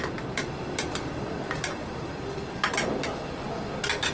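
Metal ladle clinking and knocking against a soup bowl and the rim of a large aluminium broth pot while broth is ladled into the bowl. About ten sharp knocks come in small clusters over a steady hiss.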